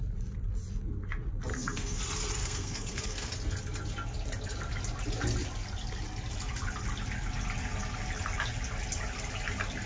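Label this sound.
water tap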